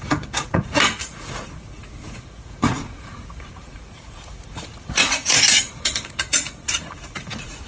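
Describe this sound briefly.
Aluminium extrusion rail and small screws and nuts being handled and fitted: scattered light metal clicks and scrapes.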